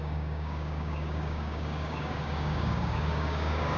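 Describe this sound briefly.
A heavy diesel engine runs with a steady low drone that slowly grows louder.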